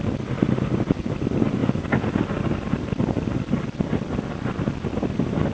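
Wind buffeting a cheap camcorder microphone on a moving motorcycle, with the Triumph America's parallel-twin engine running underneath as a low, rough rumble.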